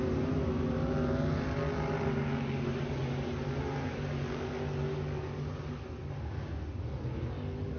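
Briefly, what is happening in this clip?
Race car engines lapping an oval track.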